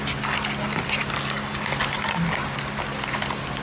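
Fingers and fingernails working at a small cardboard cosmetics box to open it: light, irregular clicks and taps on the card, with one sharper click near the middle.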